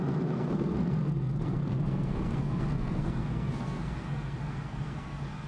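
Jeep SRT8's V8 running hard under acceleration through a new exhaust, heard from inside the cabin. The engine note drops back about four seconds in and comes back on near the end.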